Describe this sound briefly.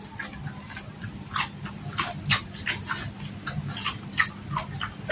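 Close-miked eating by hand: irregular mouth clicks and smacks of chewing.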